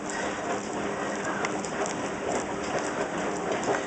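Table knife spreading chicken and stuffing sandwich filling across a slice of bread: faint, irregular soft scraping with small ticks.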